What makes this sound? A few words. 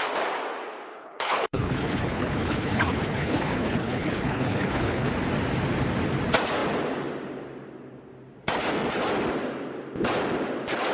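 gunshot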